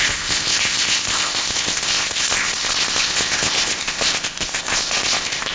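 A 1991 Bowman football card pack's wrapper crinkling and tearing as it is opened by hand, a dense run of crackles that dies away near the end.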